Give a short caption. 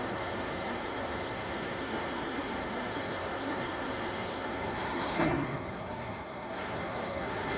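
American W409 two-ram baler running as it compresses old corrugated cardboard into a bale: a loud, steady mechanical drone with several steady tones from its hydraulic power unit.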